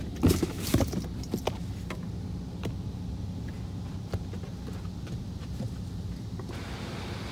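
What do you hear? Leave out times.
Automatic car wash heard from inside the car.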